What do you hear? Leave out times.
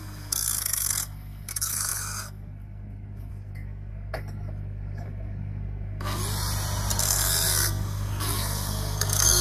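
Handheld angle grinder working a steel pipe end in short passes: bursts of grinding hiss against the metal, with the motor's whine falling away each time the trigger is let go and the disc spins down. A steady low hum runs underneath.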